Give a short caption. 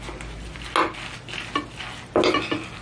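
Metal spoon mixing rice, lettuce and egg in a ceramic bowl: soft scraping and stirring broken by a dozen or so sharp clinks of the spoon against the bowl.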